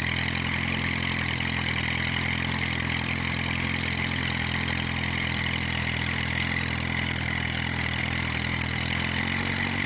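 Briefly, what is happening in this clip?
Four-cylinder engine of a 1946 Case VAC tractor running steadily while the tractor drives along, heard from the driver's seat close to its upright exhaust stack.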